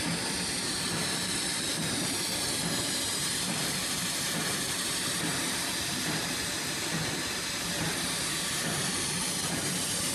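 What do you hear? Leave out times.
Ball-pen barrel plastic extrusion line running.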